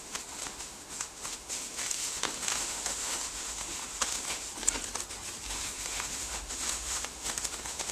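Puppy pads crinkling and rustling under two small dogs' paws as they move about and play on them, an irregular run of soft crackles.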